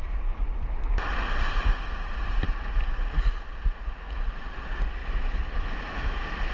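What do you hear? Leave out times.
Heavy surf washing and churning over shoreline rocks, with wind rumbling on the microphone.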